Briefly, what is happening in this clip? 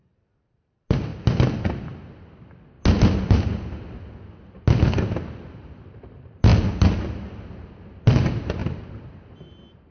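Aerial firework shells bursting.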